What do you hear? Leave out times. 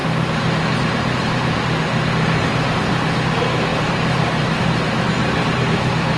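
Steady outdoor traffic noise with a constant low engine hum underneath, unchanging throughout.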